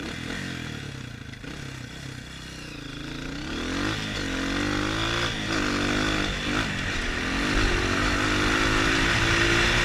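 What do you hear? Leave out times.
Dirt bike engine pulling hard, its revs climbing and dropping again and again as it works through the gears.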